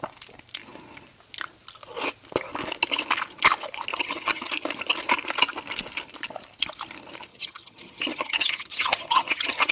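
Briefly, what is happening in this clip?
Close-miked wet chewing and slurping of creamy white-sauce pasta, with dense, irregular sticky mouth clicks and smacks.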